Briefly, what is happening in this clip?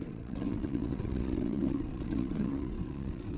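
Dirt bike engine running on a downhill trail ride, its revs rising and falling with the throttle.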